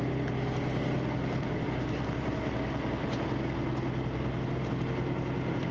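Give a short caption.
HOT7000-series diesel railcar heard from inside the passenger cabin: a steady low engine drone.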